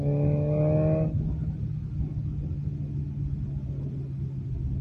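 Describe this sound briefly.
BMW S1000RR inline-four engine running through an M4 aftermarket exhaust.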